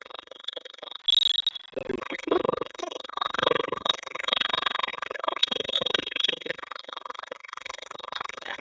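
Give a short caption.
Indoor volleyball play in a large echoing hall: bursts of shouting and cheering from players and spectators, with short high squeaks and sharp hits scattered through.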